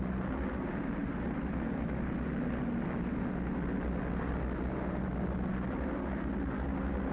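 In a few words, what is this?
aircraft engine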